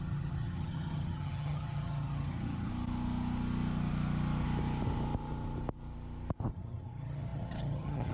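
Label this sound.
motor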